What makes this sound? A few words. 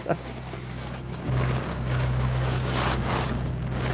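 handling noise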